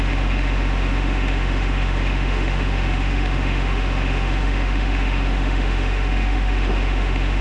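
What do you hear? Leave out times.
John Deere 1025R compact tractor's three-cylinder diesel engine running steadily, with no change in speed.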